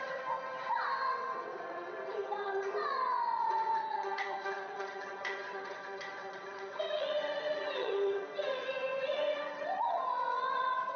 Tainan Koxinga ancestral shrine 台南鄭成功祖廟 - Taiwanese Opera performance 歌仔戲表演
The ceremony hold in Tainan Koxinga ancestral shrine.
West Central District, Tainan City, Taiwan, 26 June